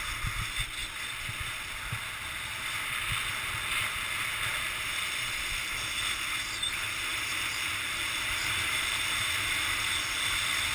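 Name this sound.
skiing wind noise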